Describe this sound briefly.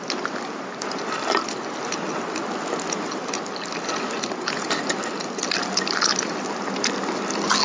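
Close chewing and wet mouth sounds of a person eating pecel sayur by hand, with many scattered sharp clicks and crunches as the vegetables and fried tofu are chewed.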